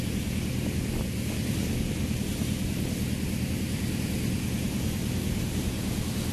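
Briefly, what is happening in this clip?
Fishing boat's engine running steadily at cruising speed, an even drone, with water rushing past the hull.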